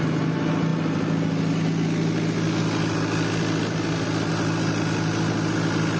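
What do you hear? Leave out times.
Fiat 640 tractor's diesel engine running steadily as the tractor drives across a field, heard from the driver's seat.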